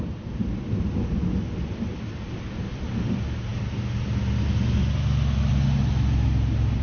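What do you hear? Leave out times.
Heavy rain pouring steadily, with thunder.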